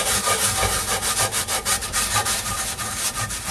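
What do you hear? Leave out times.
Coarse salt scoured around a cast iron skillet with a scrub sponge: a continuous gritty scraping in rapid strokes.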